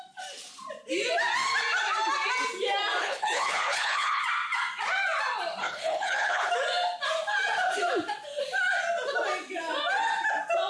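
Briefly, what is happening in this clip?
Several people laughing and talking over one another.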